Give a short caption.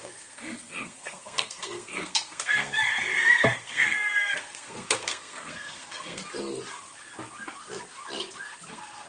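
Recently weaned piglets grunting in short, repeated grunts.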